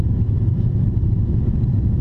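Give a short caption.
Steady low rumble of engine and airflow noise inside the cabin of a Boeing 777-300ER with GE90-115B engines, descending on approach.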